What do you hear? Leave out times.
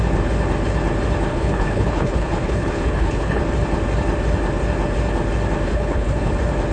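CSX CM44AC diesel-electric locomotive standing and idling, with a steady low engine drone.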